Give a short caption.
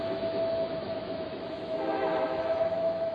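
Train horn sounding four separate blasts, the first and last longer, over the steady noise of the passing train; a steady tone carries on between the blasts.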